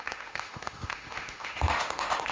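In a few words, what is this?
applause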